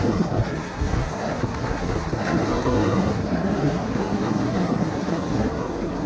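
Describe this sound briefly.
Breaking surf and foaming whitewash rushing around a sit-on-top kayak as it is paddled in through the shore break, with wind buffeting the microphone. A few brief sharp splashes stand out along the way.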